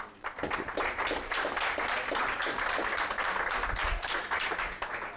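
Audience applauding: scattered claps that build into steady applause about half a second in and thin out near the end.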